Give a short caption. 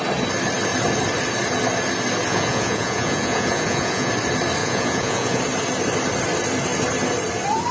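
Metal lathe running and boring out a motorcycle cylinder.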